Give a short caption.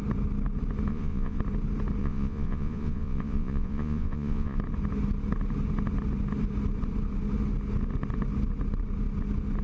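Supercharged Rotax 4-TEC engine of a 2008 Sea-Doo RXT personal watercraft running at a steady cruising throttle: a constant drone with a strong steady hum.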